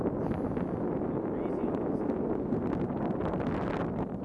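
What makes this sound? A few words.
wind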